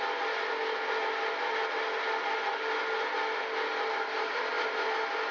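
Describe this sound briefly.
MEP Shark 652 SXI EVO band saw, fitted with a Bahco 3853 Fabricator blade, cutting through a steel H-beam: a steady machine sound with several held tones over an even hiss of the cut.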